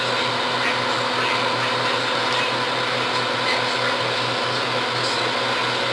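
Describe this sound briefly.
Steady electric motor hum.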